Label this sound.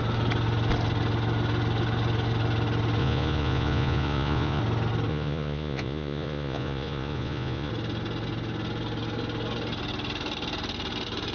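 vehicle engine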